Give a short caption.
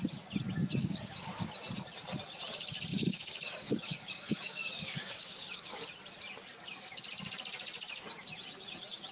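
Birds calling outdoors.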